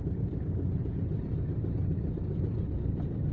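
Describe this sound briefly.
Cabin noise of a de Havilland DH84 Dragon, its twin Gipsy Major engines droning steadily through the landing approach and onto a grass strip.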